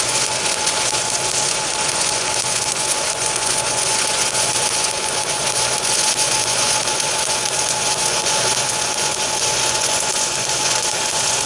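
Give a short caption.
Overhead stick (SMAW) welding arc burning a 7018-1 electrode at about 118 amps while the root pass is run: a steady, even crackle and sizzle full of small pops.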